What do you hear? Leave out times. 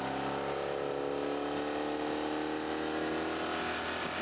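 Motorcycle engine running at road speed through a run of curves. Its pitch falls and climbs again several times as the throttle is rolled off and back on, over a steady rush of wind on the microphone.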